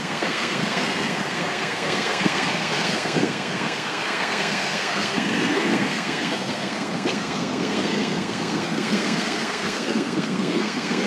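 Steady outdoor rushing noise, with no voice or motor, swelling and easing every couple of seconds.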